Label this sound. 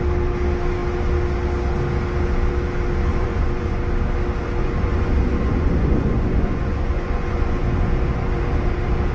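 sawmill machinery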